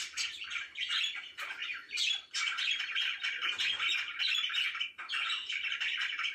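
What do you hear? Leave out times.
A cage of pet budgerigars chattering and warbling continuously, with many short, sharp chirps and squawks standing out over the chatter.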